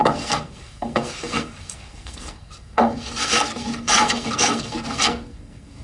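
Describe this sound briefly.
A hand tool rubbing back and forth along the edge of a red oak crate top, shaping the wood.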